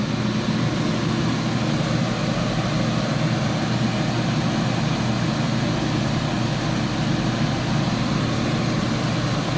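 Pelonis Safe-T-Furnace ceramic disc space heater running: its blower fan gives a steady rush of air over a low motor hum.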